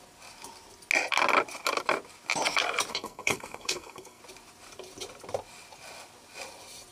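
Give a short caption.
Screwdriver clicking and scraping against an electric motor's start-capacitor cover as the cover is worked loose: scattered light metal clicks.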